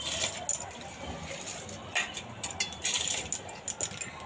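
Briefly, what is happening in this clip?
Stainless steel kitchen vessels clinking and knocking as they are handled: a scatter of light metallic clinks.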